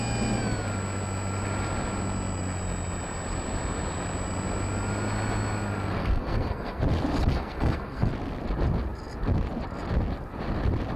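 RC model airplane's motor and propeller heard from an onboard microphone, running with a steady hum and a thin high whine, then cutting out about six seconds in. After that, uneven gusts of wind rush over the microphone as the plane glides low with the propeller stopped.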